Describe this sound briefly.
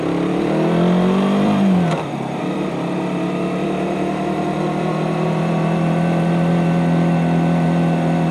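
Suzuki GSX-S150's single-cylinder engine through its stock exhaust, running at a low steady note.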